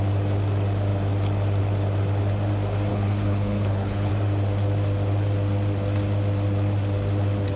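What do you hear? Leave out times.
Gas lawn mower engine running at a steady, constant speed while cutting grass: an even, unchanging drone.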